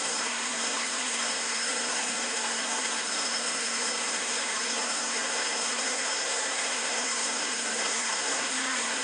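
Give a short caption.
Home-movie film projector running steadily, its motor and film mechanism making a continuous mechanical whir.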